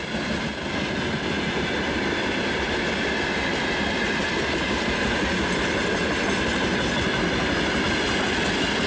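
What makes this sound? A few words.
freight train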